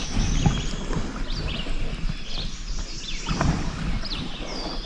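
Small birds chirping in short, quickly rising and falling calls over a low steady rumble, with two sharp knocks, one just after the start and one about three and a half seconds in.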